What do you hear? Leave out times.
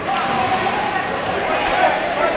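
Ice hockey arena sound during play: faint, scattered voices and shouts from the crowd and players over a steady background hum, with a few faint knocks of sticks and puck on the ice.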